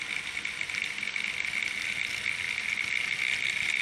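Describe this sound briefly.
N gauge model locomotive running along the track: the small electric motor's steady whine with the rattle of wheels on rail.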